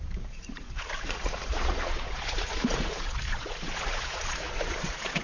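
Water splashing as a hooked steelhead thrashes at the surface beside the boat.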